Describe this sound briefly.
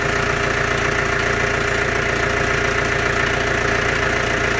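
John Deere tractor engine idling steadily.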